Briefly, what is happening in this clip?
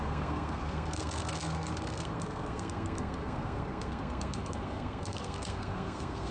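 Low steady hum with faint scattered clicks and crinkles from a gloved hand handling a tablet and its plastic-wrapped keyboard.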